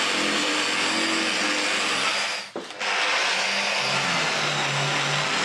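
Angle grinder with a buffing pad polishing the clear bean hopper of a coffee grinder: a steady motor whine under a loud rubbing hiss from the pad on the surface. It breaks off for a moment a little before halfway, then carries on.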